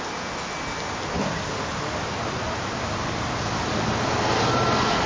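Street traffic noise, a steady rumbling wash of passing cars, swelling louder over the last couple of seconds as a car pulls in close.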